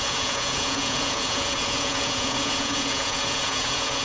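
Metal lathe running steadily while turning a small diameter on bar stock: an even mechanical whirr with a constant low hum underneath.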